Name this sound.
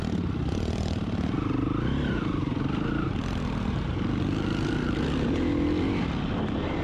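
dirt bike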